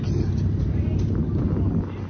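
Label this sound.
engine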